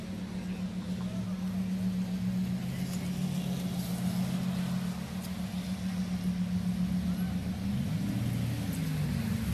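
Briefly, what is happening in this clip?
A vehicle engine idling steadily close by, a constant low hum over wet-street traffic.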